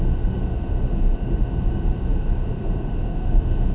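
Steady low background rumble, with no distinct events.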